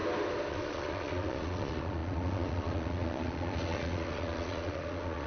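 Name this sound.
train whistle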